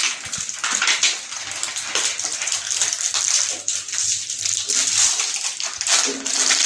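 Plastic biscuit wrappers crinkling and tearing as two small packets are opened by hand, in an uneven run of short rustles and rips.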